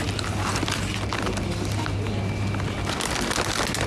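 Plastic snack bag crinkling as it is pulled off a shelf and handled, with a dense run of crinkles near the end as it goes into a shopping basket.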